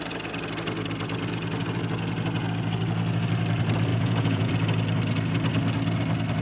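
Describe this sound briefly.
Engine and propeller of an Avid Amphibian floatplane running at low power as it taxis on the water.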